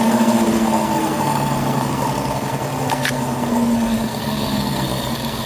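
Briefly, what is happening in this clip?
Homemade iron-core axial flux pulse motor running with a steady electrical whine and hum.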